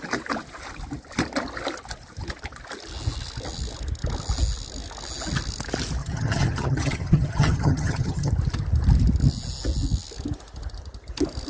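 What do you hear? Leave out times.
Wind rumbling on the microphone and water slapping against a small boat.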